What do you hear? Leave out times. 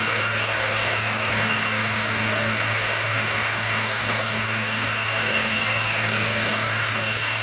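Karcher K2 electric pressure washer running steadily with its dirt blaster rotary lance, the pump's steady hum under the loud hiss of the high-pressure jet hitting the paving slab.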